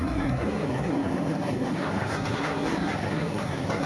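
Oblivion roller coaster train running along its steel track, a steady rumble with rapid clatter and a steady hum under it.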